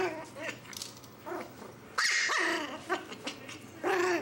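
Morkie puppy yapping and barking in a run of short, high calls, about five of them, the loudest a little over two seconds in.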